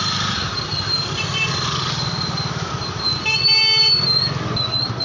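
Busy street traffic with engines running, and a vehicle horn tooting: a short beep about one and a half seconds in, then a louder horn blast lasting about a second a little past the middle.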